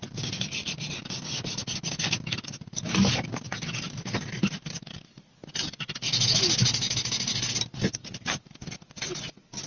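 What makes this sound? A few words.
utility knife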